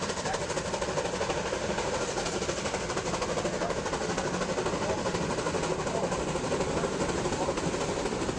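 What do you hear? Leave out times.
Shay geared steam locomotive working past close by: quick exhaust beats and running-gear rattle under hissing steam.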